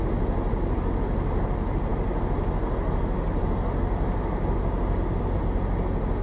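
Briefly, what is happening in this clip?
Semi truck's diesel engine running steadily at low idle while the rig creeps in reverse at walking pace, a constant low hum under even noise with no changes.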